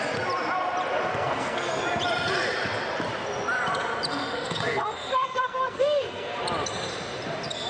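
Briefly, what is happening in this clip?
Gym sound from a basketball game.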